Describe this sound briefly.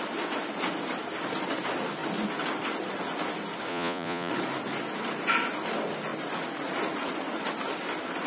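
Wood fire hissing and crackling under whole fish grilling on a wire rack over embers: a steady hiss with scattered small crackles, over a faint steady high whine.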